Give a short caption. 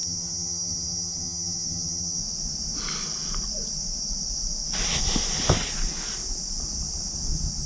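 Steady high-pitched chorus of insects, crickets by their sound, running faint and unbroken.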